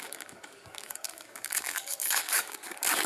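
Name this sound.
card pack wrapper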